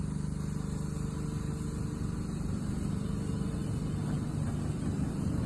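5-inch gauge 0-4-0 miniature steam locomotive getting under way: a steady hum that turns rougher and slightly louder from about halfway through.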